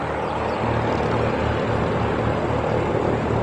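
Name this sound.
aircraft engine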